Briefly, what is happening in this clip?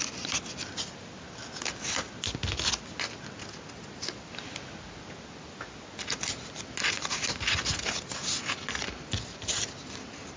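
Paper pieces being handled on a cork desk: quiet, irregular rustles, slides and light taps as cut paper circles are picked up, moved and tucked into paper pockets.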